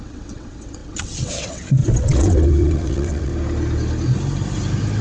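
A car engine, heard from inside the car, fires up suddenly about one and a half seconds in and then runs steadily as the car pulls away.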